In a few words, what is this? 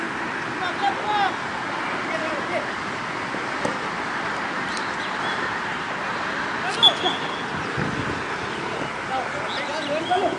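voices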